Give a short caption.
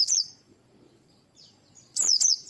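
White-eye (pleci) singing in the 'ngalas' style.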